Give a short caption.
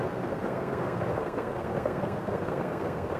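Heavy rain heard from inside a room: a steady, muffled hiss with little high end.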